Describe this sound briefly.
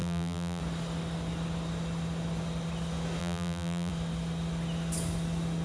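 Rubbish compactor truck standing with its engine running at a steady drone.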